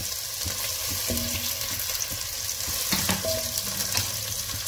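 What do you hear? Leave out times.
Chopped vegetables frying and sizzling in hot oil in a pan as they are stirred.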